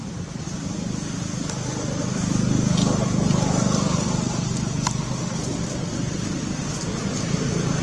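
A low, steady engine hum that swells a little about two seconds in and then holds, with a few faint clicks.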